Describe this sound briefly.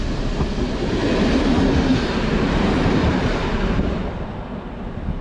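A diesel train approaching and passing a level crossing.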